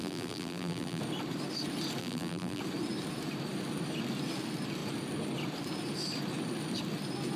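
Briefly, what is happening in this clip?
Rain hitting a car's roof and windshield, heard inside the cabin while driving, over steady road and engine noise, with many scattered drop ticks.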